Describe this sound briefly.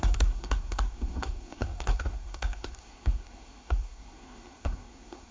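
Stylus writing on a tablet screen: irregular light clicks and taps from the pen tip.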